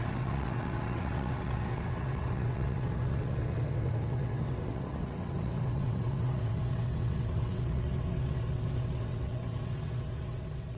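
Engine of a Romney, Hythe & Dymchurch Railway miniature diesel locomotive, No. 12, running steadily at idle as a low, even hum. It fades out near the end.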